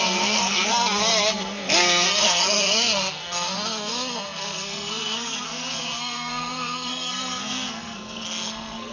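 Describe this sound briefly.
Several 1/5-scale gas RC trucks' small two-stroke engines revving up and down together as they race, their pitches rising and falling and crossing one another, louder at times as the trucks come nearer.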